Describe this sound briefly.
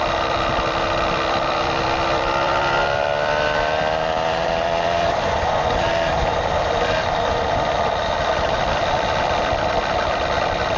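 Small motorized-bicycle engine running under way.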